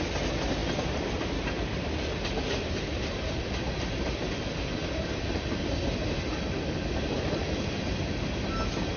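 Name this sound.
freight train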